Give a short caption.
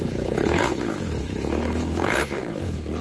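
KTM Duke 390's single-cylinder engine revved through an aftermarket full-system exhaust.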